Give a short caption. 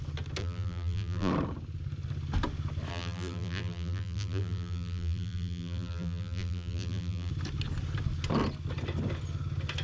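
Suzuki LT500R Quadzilla's 500 cc two-stroke single-cylinder engine running at low, steady throttle as the quad is ridden slowly.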